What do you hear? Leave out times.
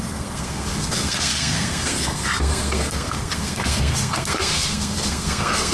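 Gloved hands handling a Rolex watch box: a foam insert lifted out and the cardboard and green inner box rubbed and tapped, giving soft rustles and scattered light clicks and knocks.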